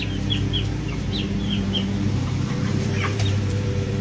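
Young Cornish Rock broiler chickens peeping, a series of short high chirps that come most often in the first two seconds, over a steady low electrical hum.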